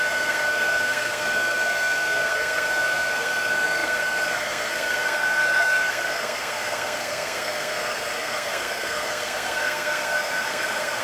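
Handheld craft heat tool blowing hot air steadily onto freshly applied ink on a t-shirt, a fan hiss with a thin steady whine. It drops a little in loudness about halfway through.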